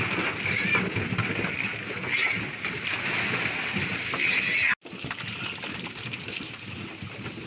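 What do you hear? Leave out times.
Garden hose spraying water over a truckload of piglets and onto the steel truck bed, a steady splashing hiss, washing dirt off the piglets.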